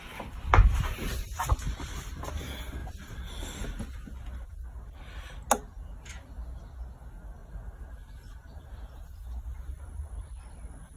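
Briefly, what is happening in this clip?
Electric-car charging plug being handled and pushed into the car's charging socket.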